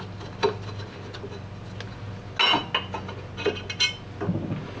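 Light metal clicks and clinks of a screwdriver and small steel screws as the guard screws on a Hendey lathe's cone head are taken out: one sharp, briefly ringing clink about halfway through, with a few fainter clicks around it.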